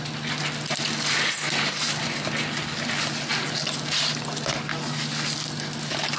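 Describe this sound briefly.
Hands kneading freshly oiled pizza dough in a plastic bowl: irregular wet squelches and slaps at uneven intervals, over a steady low hum.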